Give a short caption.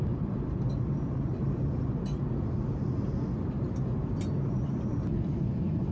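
Airliner cabin noise in flight: a steady low rumble and hiss, with a few faint clicks scattered through it.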